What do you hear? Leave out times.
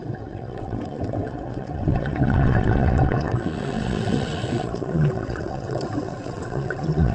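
Scuba diver breathing through a regulator underwater, heard through the camera housing.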